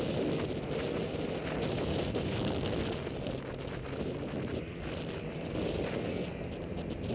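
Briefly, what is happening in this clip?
Snowmobile engine running under way through deep snow, the pitch shifting with the throttle.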